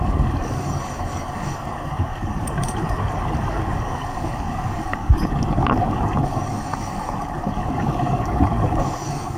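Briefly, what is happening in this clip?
Underwater sound of scuba diving: regulator breathing.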